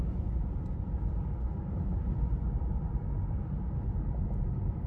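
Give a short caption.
Car driving on a paved road, heard from inside the cabin: a steady low rumble of tyres and engine.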